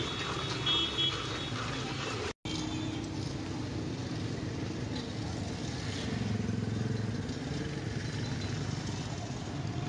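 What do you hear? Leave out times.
Busy street ambience.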